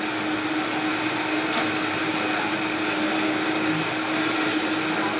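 Countertop blender running steadily at high speed, blending a green smoothie.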